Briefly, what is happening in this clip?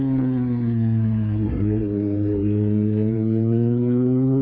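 Car engine running under way, its note climbing and falling with engine speed.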